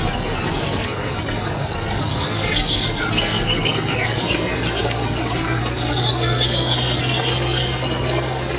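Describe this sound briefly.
Small homemade DC-motor water pump, run off a 9V battery, running steadily while water from its tube splashes onto toy cows. A bird sings short descending trilled phrases several times over it.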